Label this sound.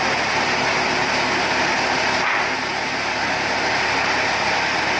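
sawmill machine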